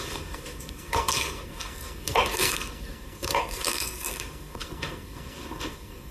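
Kitchen knife slicing a pepper on a wooden chopping board: a crisp cut about every second, each with a few smaller taps of the blade, turning to faint light taps after about four and a half seconds.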